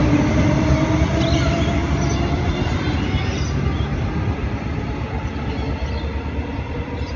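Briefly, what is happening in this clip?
Queensland Rail EMU electric train, two units coupled, pulling away from the platform. Its rumble and wheel noise fade steadily as it moves off, with a thin whine that rises slightly in pitch as it gathers speed.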